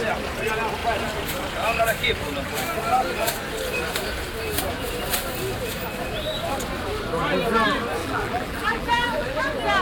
Bab El Jazira, Tunis, Tunesien - tunis, friday market at mosquee sidi el bechir
At the crowded open air friday street market. The sound of a strawberry fruit trader calling out. Overall the sound of people walking around, talking and shopping plus the traffic noise.
international city scapes - social ambiences and topographic field recordings